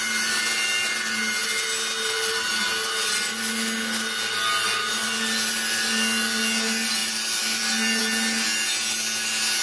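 Arc welding a steel end plate onto a pipe: a steady hiss with a faint wavering hum underneath, cutting off abruptly at the end.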